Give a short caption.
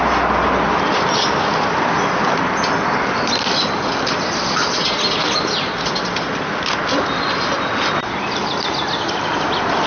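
Small birds chirping over a steady outdoor hiss, with a few sharp snaps and rustles from green onions and greens being picked by hand.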